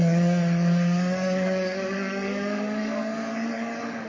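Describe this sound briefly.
A rally-prepared hatchback's engine running hard as the car passes and pulls away up a hill-climb course. Its note dips in pitch as it goes by.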